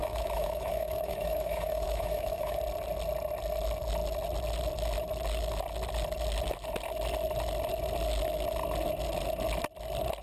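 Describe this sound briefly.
Mountain bike riding over dirt singletrack, heard through a handlebar-mounted action camera: a steady rushing noise with a constant mid-pitched hum, broken by many small rattles and clicks as the bike goes over bumps.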